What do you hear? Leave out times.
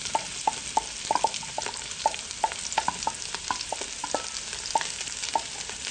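Diced onions sizzling in clarified butter in a hot cast-iron Dutch oven, stirred with a wooden spatula.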